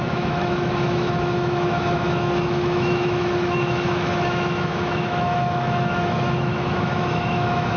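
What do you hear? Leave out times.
Claas Jaguar 970 forage harvester with its MAN V8 engine running under load while chopping sorghum. It makes a loud, steady drone with a constant high whine on top.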